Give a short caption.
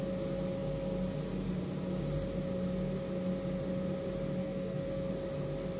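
Oral dissolving film strip machine running: its electric motors give a steady hum with a constant mid-pitched tone.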